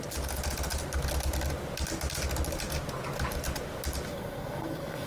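Computer keyboard typing: quick runs of keystrokes that thin out and stop about four seconds in.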